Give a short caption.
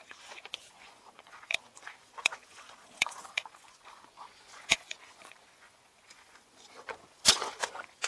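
Scattered light knocks, clicks and crunches of things being handled, irregularly spaced.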